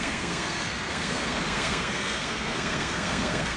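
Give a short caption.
A multi-storey house collapsing: a loud, continuous rush of falling masonry and debris that holds steady throughout.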